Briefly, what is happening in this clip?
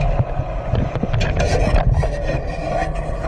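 Rumbling, churning water noise recorded underwater from inside a shark cage.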